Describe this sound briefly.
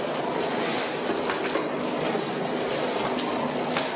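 Horizontal rotary carbonization furnace machinery running: a steady motor and gearbox hum with continuous irregular rattling and clatter from the turning drum and its drive.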